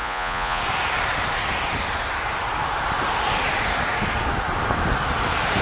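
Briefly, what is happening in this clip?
Wind rushing over the microphone of a moving bicycle, mixed with road noise. It builds a little.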